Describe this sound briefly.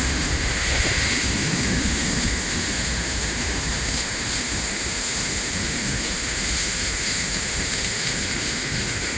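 Heavy rain falling steadily.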